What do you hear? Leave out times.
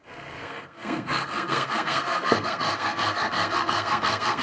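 Gyokucho dozuki, a fine-toothed Japanese dovetail saw with a stiffened spine, sawing dovetail cuts in maple and cutting on the pull stroke. One longer stroke starts it.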